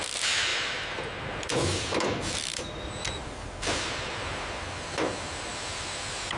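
Factory work noise: a series of about seven sharp clanks and short hissing bursts at irregular intervals over a steady low hum.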